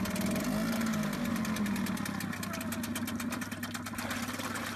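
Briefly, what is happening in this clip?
Suzuki DT4 two-stroke single-cylinder outboard running in a test barrel of water, its revs rising and falling several times as the throttle is opened and closed. The propeller churns the water in the barrel.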